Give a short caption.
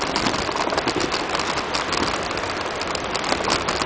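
Bicycle tyres rolling over a dirt path of dry leaves and small stones: a steady crackling, gritty rustle, with frequent small ticks and rattles.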